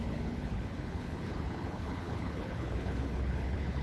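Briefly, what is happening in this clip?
Town street traffic: cars driving slowly past close by, their engines running under a steady wash of road noise.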